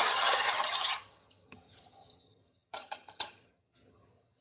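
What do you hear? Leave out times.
Soaked chickpeas tipped from a bowl into water in an aluminium pressure cooker.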